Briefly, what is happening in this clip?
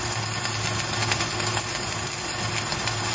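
Flux-cored arc welding on a vertical (3G) joint in steel plate: the arc runs steadily without a break.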